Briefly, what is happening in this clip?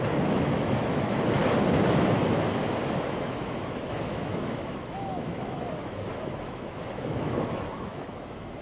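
Waves breaking on a shore.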